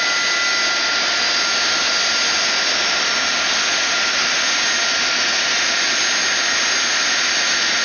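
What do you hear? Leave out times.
Jet aircraft engines running steadily: an even rush of noise with several high, whining tones held throughout.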